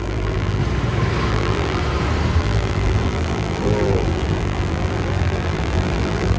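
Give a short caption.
Hot oil sizzling steadily in a large wok as battered fritters deep-fry, with metal tongs stirring through them, over a low steady hum.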